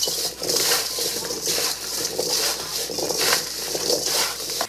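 Cubes of Korean radish tossed by hand with sea salt in a stainless steel bowl: a continuous rustling clatter of many small knocks of radish against steel and against each other. It stops suddenly near the end.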